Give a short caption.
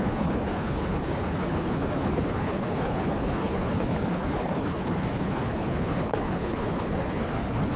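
Heavy rain falling in wind: a steady, dense rush of downpour with a deep rumble underneath.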